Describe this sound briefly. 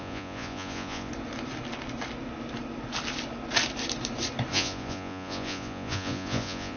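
Small plastic zip-lock bag crinkling and rustling in the fingers in scattered light clicks.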